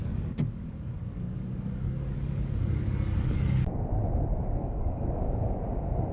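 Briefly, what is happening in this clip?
Motorcycle engine idling as cars pass close by in the next lane.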